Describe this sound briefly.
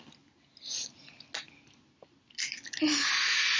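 Takis rolled tortilla chips being bitten and chewed: a few separate crunches.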